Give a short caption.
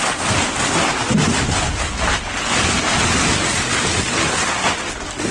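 John Deere utility tractor running steadily, heard as a constant noisy hiss.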